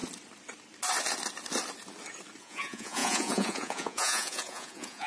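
Shovel scraping into broken-brick rubble and tipping bricks and dust into a wheelbarrow, with clattering chunks. There is a knock right at the start and two long scrapes, about half a second in and about three and a half seconds in.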